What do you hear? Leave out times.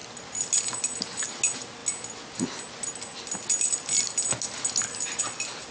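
Puppy chewing and tugging at her own ear while squirming on a cushion: irregular scuffling with many small clicks and light clinks.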